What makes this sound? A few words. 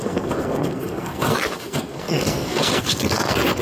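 wind noise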